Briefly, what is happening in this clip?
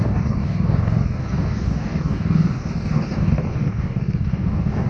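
Go-kart engine running under way, revving up and easing off again and again, its pitch rising several times over the stretch.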